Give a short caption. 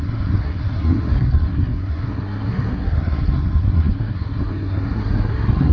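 BMW GS650 adventure motorcycle being ridden off-road: the engine runs steadily with slight rises and falls in pitch, under a heavy, uneven low rumble of wind on the microphone.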